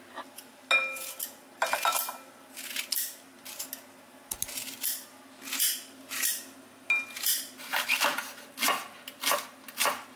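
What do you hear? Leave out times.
Knife chopping on a cutting board.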